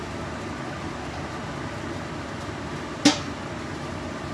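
Steady fan-like hum, with one sharp clink about three seconds in as cooking oil is poured from a plastic bottle into an empty stainless steel stockpot.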